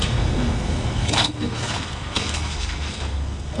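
Steady low rumble and hum of an open lecture microphone, with two sharp clicks about a second apart in the first half. A voice starts just before the end.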